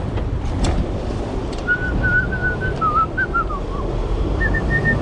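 A person whistling a short wavering tune in two phrases, the second one higher, over a steady rumble of wind on the microphone from riding a bike.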